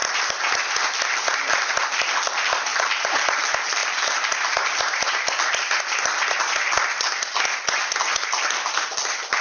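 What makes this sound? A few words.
applause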